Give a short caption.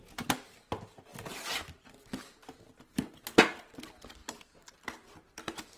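Trading-card packaging being handled on a tabletop: plastic wrap crinkling and tearing, with many scattered clicks and taps from cards and boxes.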